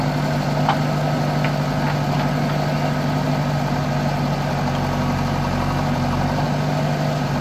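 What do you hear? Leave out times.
JCB backhoe loader's diesel engine running steadily while the backhoe digs.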